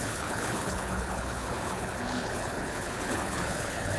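Garden hose spray nozzle on its shower setting spraying water steadily over a fishing rod and reel: the quick first rinse that just gets the gear wet before it is soaped.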